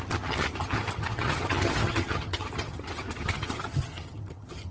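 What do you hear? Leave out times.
Compost being scooped and poured into a plastic plant pot.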